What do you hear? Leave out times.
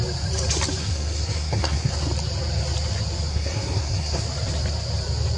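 A steady high-pitched drone of insects under a constant low rumble, with a few faint clicks.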